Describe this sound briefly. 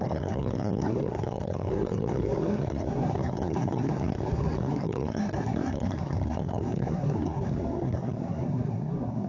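Chevrolet Camaro ZL1's supercharged 6.2-litre LT4 V8 at full throttle on track, heard from inside the car.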